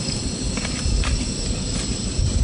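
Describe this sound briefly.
Forest insects shrilling steadily at a high pitch.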